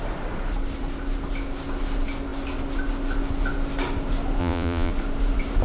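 Towel rubbing over a dog's long wet coat, over a steady mechanical hum, with a sharp knock about four seconds in and another near the end.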